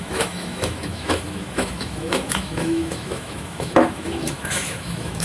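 Close-miked chewing of a lettuce-wrapped mouthful: a run of short crunches and wet mouth clicks, with one sharp, loud crunch about three and a half seconds in.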